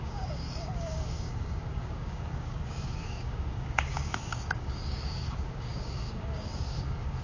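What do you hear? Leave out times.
A woman's short, high-pitched encouraging calls to a puppy, with a few bursts of quick clicking noises, over a steady low outdoor rumble.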